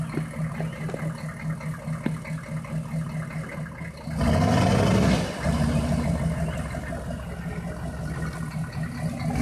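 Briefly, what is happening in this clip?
GMC Yukon's 6.5-litre turbo diesel V8 running at low revs as the truck crawls along. It is interrupted by a few short loud bursts.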